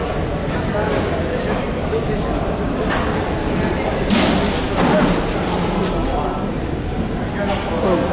Ponta delgada, Azores-Portugal, market ambiance
ponta_delgada, vegetable market, people, random sounds